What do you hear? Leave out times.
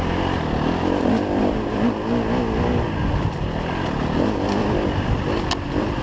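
KTM 250 EXC-F's single-cylinder four-stroke engine under hard riding on a dirt trail, its pitch rising and falling with the throttle and gear changes.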